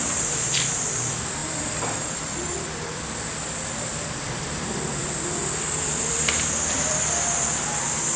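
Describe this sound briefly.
Steady, high-pitched drone of insects that swells and eases slowly, with a few faint clicks.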